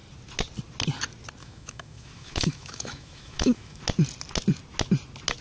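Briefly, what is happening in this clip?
Hand hammer striking a steel chisel against rock.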